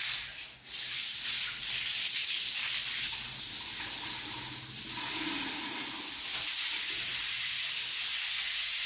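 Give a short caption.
Shower water spraying in a steady hiss from a hand shower and from an overhead rain shower, as a newly fitted two-inlet diverter is switched between the outlets.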